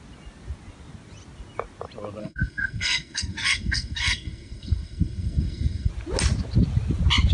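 A golf club striking the ball off the tee: one sharp crack about six seconds in. Before it, a short run of bird-like calls is heard a couple of times in quick succession.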